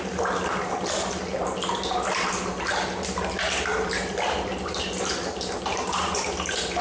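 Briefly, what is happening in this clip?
Water splashing and churning irregularly in a plastic tub, thrashed by a homemade neodymium-magnet piston engine driven by a copper coil, with a steady low hum underneath.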